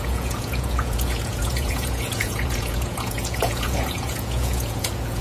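Water trickling and dripping while fish are cleaned by hand, with faint wet ticks and one sharper click about three and a half seconds in.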